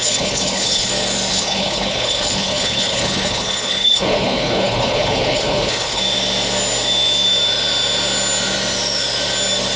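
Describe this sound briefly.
Band saw running and cutting a piece of wood, a steady machine hum under the rasp of the blade.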